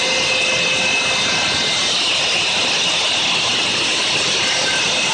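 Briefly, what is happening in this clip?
Hobby CNC router's spindle running with a steady high-pitched whine as its small end mill cuts a square opening in a panel, over a continuous cutting hiss.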